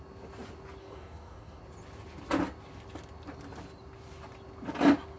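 Two brief knocks from handling parts or tools, the second one louder, about two and a half seconds apart, over a steady faint hum.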